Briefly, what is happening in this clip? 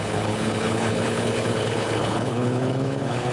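Sportbike engine heard from the rider's seat.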